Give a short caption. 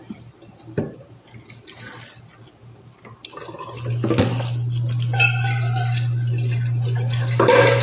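Dishes being washed at a kitchen sink.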